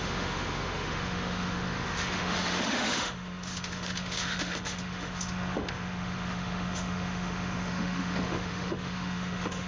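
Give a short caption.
Tow truck engine idling steadily with a low hum, over road noise.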